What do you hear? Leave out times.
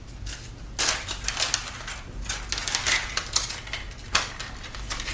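Thin plastic strips cut from a soda bottle crackling and clicking irregularly as they are handled and pressed flat together.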